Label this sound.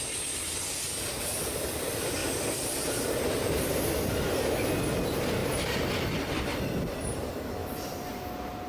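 freight train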